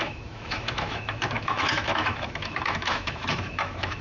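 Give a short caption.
Scattered clicks, taps and rustles as field wires are worked loose and pulled from the screw terminals of a plastic sprinkler controller.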